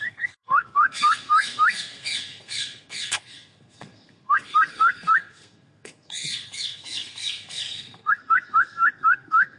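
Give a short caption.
Cockatiel chirping and chattering at its reflection in a mirror: repeated runs of five to seven quick rising chirps, mixed with harsh, scratchy chatter. A few sharp taps fall in between.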